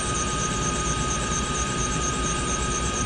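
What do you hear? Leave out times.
Bell helicopter's turbine engine and rotor running steadily, heard from inside the cabin: a high steady whine with a fast regular pulsing over a low rumble.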